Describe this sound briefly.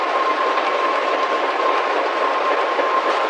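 Banknote printing-works machinery running: a steady mechanical hum.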